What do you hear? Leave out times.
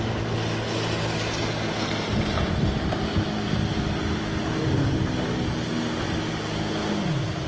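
Jet ski engine running under way over a hiss of spray and wash.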